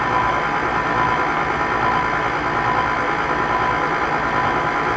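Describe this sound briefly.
KitchenAid Classic Plus stand mixer running steadily, its motor whirring as the beater works a thick cream cheese batter in the metal bowl. Two faint clicks come late on.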